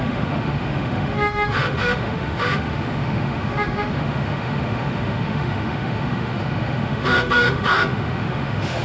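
Repeated short horn toots in several groups, the loudest a run of three about seven and a half seconds in, over a steady low rumble of engines. The approaching light-rail train is honking to warn a transit bus that is fouling the grade crossing, and the bus honks back.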